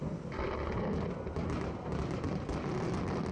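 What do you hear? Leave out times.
Aerial fireworks shells bursting in a dense, overlapping barrage of booms and crackle.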